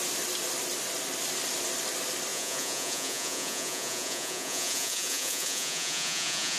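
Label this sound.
frying food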